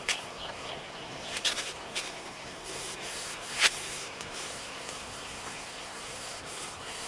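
Cloth scrubbing toothpaste over an oxidized plastic headlight lens to polish it, a steady rubbing hiss from about three seconds in. Before that, a few sharp clicks and faint short chirps.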